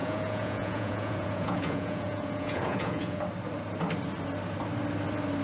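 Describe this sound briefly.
A Kobelco SK250LC excavator's Mitsubishi 6D34 six-cylinder turbo diesel runs at a steady speed.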